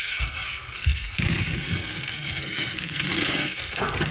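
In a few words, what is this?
handling noise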